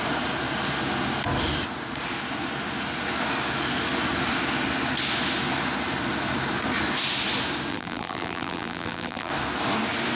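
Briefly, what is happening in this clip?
A knife and spatula scraping and tapping soft fish paste on a plastic cutting board in a kamaboko workshop: scattered short scrapes and light knocks.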